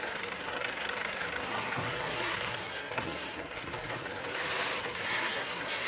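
Diesel engines of a queue of light trucks running, a steady engine drone with a couple of low thumps about midway.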